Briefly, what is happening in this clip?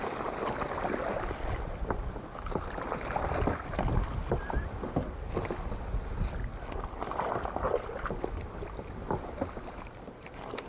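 Kayak being paddled through dense floating water plants.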